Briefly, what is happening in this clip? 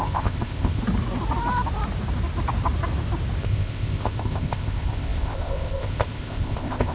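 Chickens clucking faintly and now and then in short soft calls as the flock forages, in two loose clusters over a steady low rumble.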